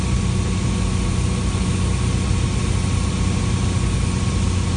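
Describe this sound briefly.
Steady drone of a Piper Turbo Arrow's turbocharged six-cylinder Continental engine and propeller, heard inside the cabin during the landing approach.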